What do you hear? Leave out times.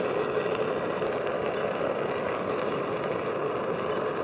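Gas burner of a metal-melting furnace running flat out with a constant, even rushing noise, firing a crucible of aluminum scrap.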